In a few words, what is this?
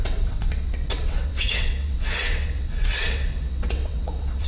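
breathing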